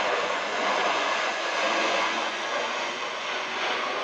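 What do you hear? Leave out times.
Twin-engine Airbus A319 jet airliner passing close overhead on final approach with its landing gear down: a loud, steady jet-engine roar.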